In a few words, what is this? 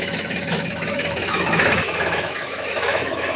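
tractor engine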